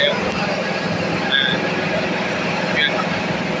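A truck engine running steadily with a low hum, under an even rush of noise, while the truck moves along a flooded road.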